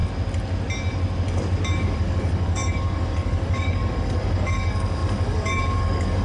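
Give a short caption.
Diesel locomotives, led by Southern SD40 3170 with its EMD 16-cylinder two-stroke engine, approaching and passing at low speed with a steady deep engine rumble and wheels on the rails.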